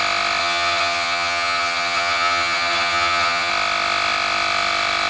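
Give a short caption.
Cordless handheld tire inflator running steadily while pumping up a car tire, heard faintly as an even hum with no change in pitch.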